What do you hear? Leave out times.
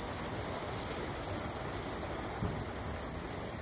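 Crickets chirping in a steady, high, unbroken trill.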